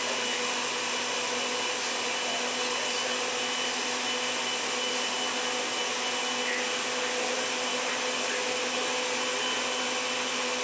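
A steady motor whir with a constant hum, like a fan or blower running without change.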